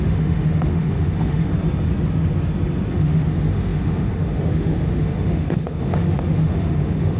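Airbus A320 cabin noise while taxiing: a steady low hum from the jet engines at taxi power. A sharp click comes about five and a half seconds in.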